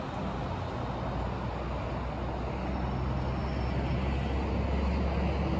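Steady low drone of a two-car diesel multiple unit's engines as the train pulls away down the line, growing slightly louder toward the end.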